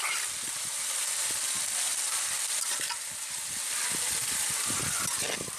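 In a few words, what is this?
frying food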